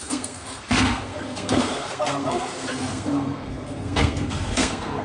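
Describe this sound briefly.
Plates, stainless steel serving pans and serving spoons clinking and clattering at irregular intervals as food is plated.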